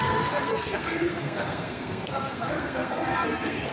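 Voices echoing in a large sports hall, loudest at the start, with one sharp knock about two seconds in.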